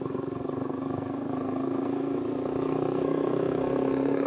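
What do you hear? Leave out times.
Motorcycle engine running under way, its pitch and loudness rising slowly and steadily as it accelerates.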